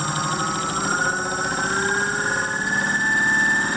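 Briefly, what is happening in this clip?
Homemade three-phase scooter hub motor spinning with no load.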